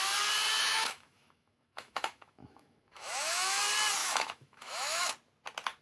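Cordless drill with no battery, its 18-volt motor fed about 13 volts from a halogen-lamp transformer through a diode bridge, run in three short trigger pulls. Its whine rises as it spins up and falls as it slows. Between runs there are a few clicks of the torque-adjustment collar being turned.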